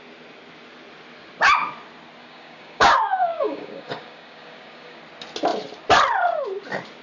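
Small dogs at play yelping and barking: a quiet start, then a handful of sharp, high-pitched yelps, two of them long and sliding down in pitch.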